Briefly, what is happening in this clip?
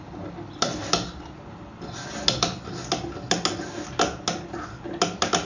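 Sharp plastic clicks as a screwdriver turns the cross-head adjusting screw on a toilet cistern's fill valve to set the water level. The clicks come irregularly in two runs.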